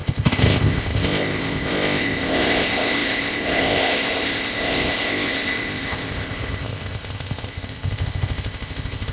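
Yamaha Vega R New's single-cylinder four-stroke engine at idle, revved in several rising and falling blips, then settling back to a steady pulsing idle. The engine runs loud and rough, with the ticking the owner complains of and thick exhaust smoke, which the mechanic puts down to a worn, loose piston.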